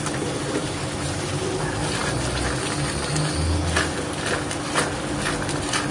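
Soya chunks being stirred with a spatula through thick, simmering masala gravy in a steel kadhai: wet stirring and bubbling, with scattered light clicks of the spatula against the pan.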